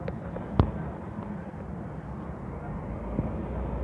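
A sharp knock about a second in, with a lighter click just before it and a weaker one near the end, from hands working the orchid and its stakes in the pot, over a steady low outdoor rumble.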